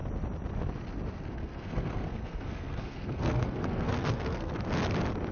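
Wind buffeting a phone's microphone: a steady low rumble, with sharper crackling gusts from about three seconds in.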